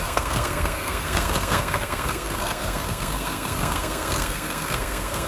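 Electric hand mixer running at a steady speed, its wire beaters creaming butter and sugar in a glass bowl.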